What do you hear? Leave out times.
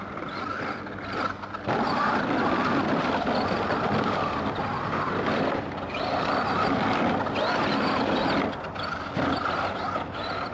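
Team Associated SC10 radio-controlled short course truck with an old LeMans 240ST brushed electric motor on a 2S LiPo, its motor whining up and down as it is driven over a dirt track. Several sharp knocks come as it lands from jumps.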